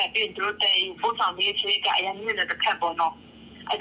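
Speech only: a person talking over a telephone line, with the thin, narrow sound of a phone call, pausing briefly near the end.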